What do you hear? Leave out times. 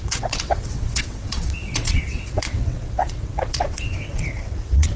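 Irregular sharp taps and clicks of Natal spurfowl beaks pecking seed from a plastic container, quiet overall.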